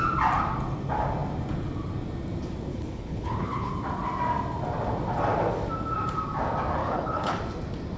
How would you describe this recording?
The sound of the closing gate at Ministry for State Security (Stasi) prison Hohen Schoenhausen, Berlin. Prisoners were transported in a van disguised as a food transporter. The van drove into a hall. The prisoners would not be taken out of the van until the gate was closed, to avoid the opportunity for them to make any observation that would give them an idea ybout the location. Today former prisoners give guided tours in the prison.